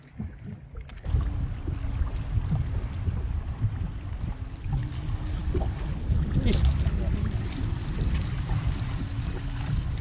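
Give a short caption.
A short laugh.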